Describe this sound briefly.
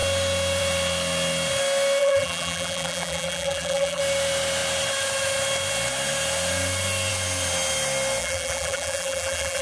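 Wood router spindle on a home-built CNC router running with a steady high whine while cutting plywood. Underneath it the machine's stepper motors hum in low tones that sweep down and back up a couple of times as the axes slow and speed up.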